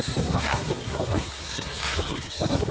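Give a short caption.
Radio-controlled model helicopter flying overhead, its motor and rotors giving a thin, steady high whine that drifts slightly in pitch. Gusts of wind buffet the microphone.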